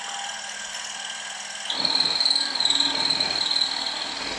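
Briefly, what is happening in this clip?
Milling machine running with an end mill cutting, widening a slot in a metal casting held in a vise: a steady motor whine with the chatter and squeal of the cut.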